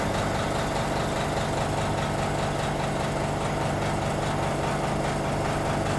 still recorded with the sennheiser me-66 and computer